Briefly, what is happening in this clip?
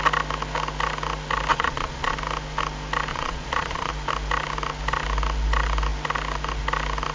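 Model railway train, a diesel locomotive hauling a rake of wagons, running past close by.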